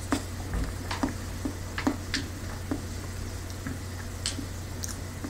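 Small clicks and ticks from a cap being twisted onto a hot sauce bottle, a quick run of them in the first three seconds and two more near the end, over a low steady hum.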